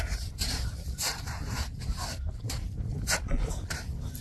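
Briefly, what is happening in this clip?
Footsteps crunching on patchy snow and rocky ground, a rapid, irregular run of short crunches, over a low wind rumble on the microphone.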